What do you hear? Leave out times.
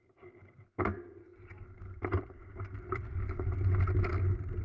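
Mountain bike rolling along a dirt trail: the knobby front tyre crunching over leaves and roots, with the bike rattling in scattered sharp clicks and knocks.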